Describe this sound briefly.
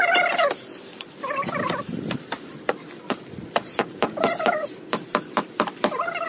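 Cat meowing several times in short, rising-and-falling calls.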